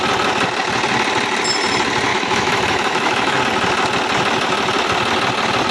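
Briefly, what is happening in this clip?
Sonalika 50-RX Supreme tractor's diesel engine running steadily at idle.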